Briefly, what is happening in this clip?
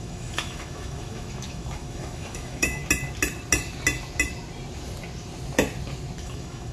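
Metal fork clinking and scraping against a plate while eating, in scattered sharp taps, a few of them ringing briefly.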